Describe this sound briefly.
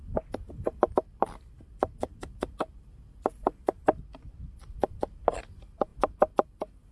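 Kitchen knife rapidly chopping garlic and red chili peppers on a wooden cutting board.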